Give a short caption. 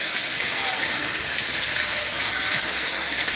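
Steady, faint trickle of running water at a pond, an even hiss with no change.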